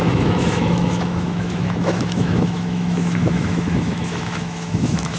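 A steady low motor hum, with a few faint knocks over it.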